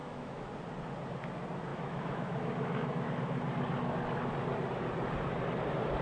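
Class 37 diesel locomotive approaching under power, its English Electric V12 engine running with a steady note that grows steadily louder as the train draws near.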